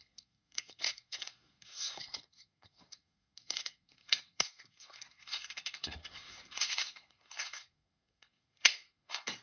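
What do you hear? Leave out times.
Sharp plastic clicks and snaps from a toy mini-disc shooter pistol being loaded with small plastic discs and fired, with rattling handling noise in between.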